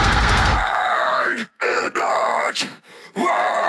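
A deathcore band playing at full volume for about the first second, then the instruments cut out. The vocalist carries on alone with harsh, guttural vocals in short phrases, with brief silent gaps between them.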